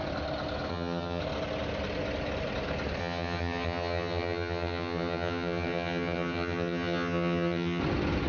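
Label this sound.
truck engine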